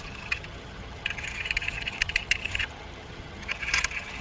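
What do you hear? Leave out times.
Hand screwdriver turning small screws into the mixer's bottom panel: faint, irregular small clicks and short scratchy rasps as the screws are driven home.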